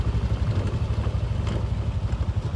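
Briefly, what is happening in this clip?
Small motor scooter engine running steadily, a low rapid pulsing note.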